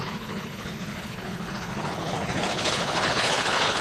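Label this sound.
steam train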